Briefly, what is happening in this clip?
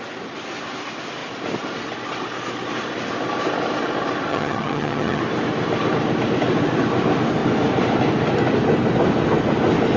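Freight train of boxcars and covered hopper cars rolling past on a curve, its wheels running on the rails in a continuous rumble.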